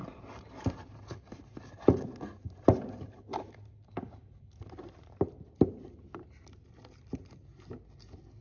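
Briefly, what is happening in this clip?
Fingers handling and opening a cardboard box of foil-wrapped chocolate eggs: scraping, tearing and tapping on the cardboard, with sharp knocks and crinkles as the eggs are taken out and handled.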